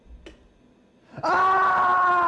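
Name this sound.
yell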